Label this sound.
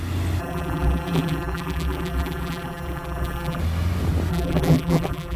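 reversing alarm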